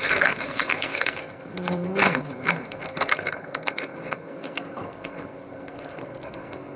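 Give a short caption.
Tabby cat chewing and tearing raw meat close to the microphone: a run of quick, irregular wet clicks and smacks of its teeth.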